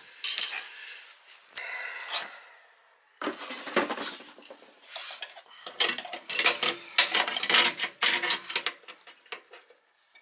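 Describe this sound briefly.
Metal parts clinking, rattling and scraping as an oil burner's nozzle and electrode assembly is handled and fitted back into the Beckett burner, in irregular bursts with short pauses.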